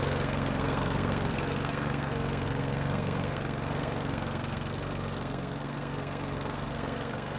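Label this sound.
lawn mower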